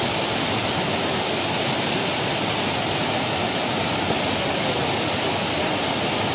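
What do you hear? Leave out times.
Rushing water of a spring and stream overflowing after heavy rain.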